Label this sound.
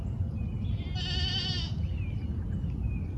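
goat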